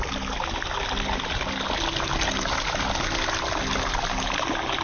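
A steady stream of water from a garden hose splashing and pouring into water pooled in a sagging coated-nylon rain catcher.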